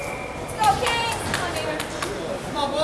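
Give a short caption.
Voices chattering and echoing in an ice hockey arena.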